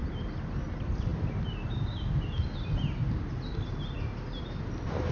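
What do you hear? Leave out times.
Rural outdoor ambience: a steady low rumble.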